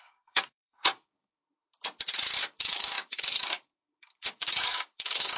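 Small magnetic balls clicking as they snap together: a few single sharp clicks, then about one and a half seconds in, five rattling runs of about half a second each, many balls clicking at once.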